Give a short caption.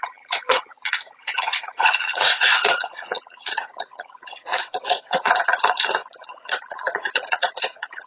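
Plastic snap clips of an HP Pavilion DV6 laptop's palmrest cover popping loose in quick, irregular clicks as it is pried off the chassis with a flat-head screwdriver, with light plastic rattles as the panel is handled.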